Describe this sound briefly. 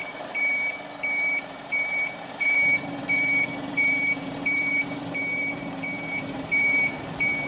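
Scania R580 truck reversing.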